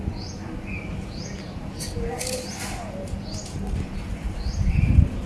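A small bird calling over and over, one short high chirp about once a second, with a few sharp clicks near the middle.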